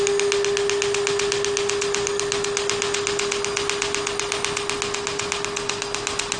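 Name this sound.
medical laser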